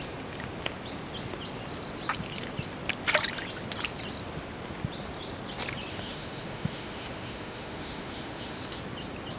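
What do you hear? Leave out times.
Splashing of a person wading through a knee-deep stream.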